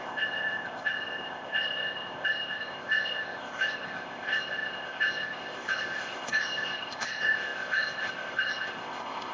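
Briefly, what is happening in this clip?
Union Pearson Express diesel multiple unit pulling out through the switches, its wheels squealing in steady high tones over the rumble of the train.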